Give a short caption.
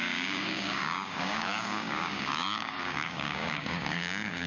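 Several MX2 motocross bikes racing, their engines revving up and down as they accelerate and back off, with overlapping rising and falling engine notes.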